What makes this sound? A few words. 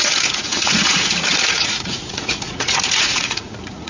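food wrapper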